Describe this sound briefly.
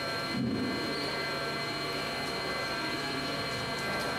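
HumminGuru ultrasonic vinyl record cleaner running with a steady whine made of several tones.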